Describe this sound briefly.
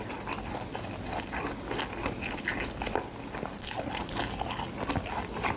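Close-miked biting and chewing of crisp dried gamtae seaweed sheets: irregular crackly crunches and sharp bites.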